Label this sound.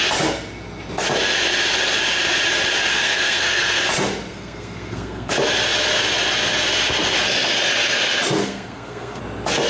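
machine hiss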